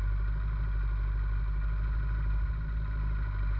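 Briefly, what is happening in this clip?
Motorcycle riding at road speed, heard from a camera mounted on the bike.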